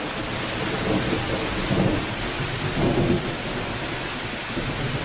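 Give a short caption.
Steady rain hiss.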